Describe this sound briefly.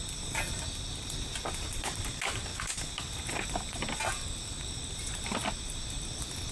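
Crickets and other insects chirring steadily, with a wood campfire crackling in short sharp pops. A few clusters of knocks and clinks come as a cooking pan is handled.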